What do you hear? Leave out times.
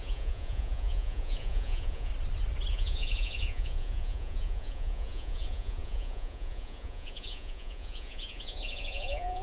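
Low, uneven rumble of wind on the microphone.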